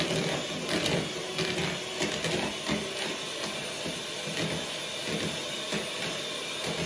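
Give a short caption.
A small motor runs steadily, with many small clicks and clatters throughout.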